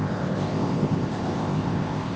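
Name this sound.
vehicle engine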